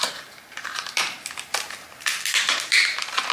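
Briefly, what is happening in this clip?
Packaging of a Dars chocolate bar being opened by hand.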